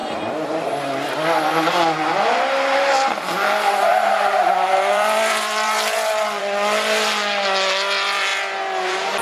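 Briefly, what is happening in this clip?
World Rally Cars with turbocharged 1.6-litre four-cylinder engines driven flat out through a tarmac stage, starting with a Ford Fiesta RS WRC. The engine note climbs through each gear and drops at every upshift, over and over as cars come through in turn.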